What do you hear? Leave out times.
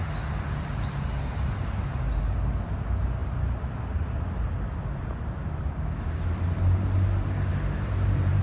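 Steady rumble of city road traffic with a low hum, and a few faint short high chirps.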